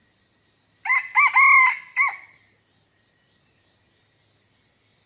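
A rooster crows once, about a second in: two quick rising-falling notes, a longer held note, then a short clipped final note. A faint steady high insect drone runs underneath.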